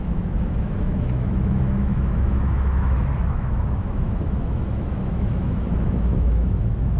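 Street traffic: a vehicle engine running close by with a steady low rumble and road noise, swelling about two and a half seconds in as a vehicle passes.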